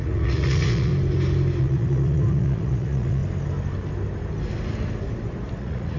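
A motor vehicle's engine running at low speed, a steady low hum that swells over the first few seconds and then eases off.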